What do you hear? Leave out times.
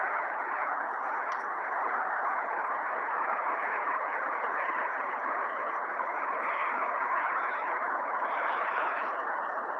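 Eurocopter EC135 T2+ helicopter running on the helipad with its rotor turning: a steady rushing noise.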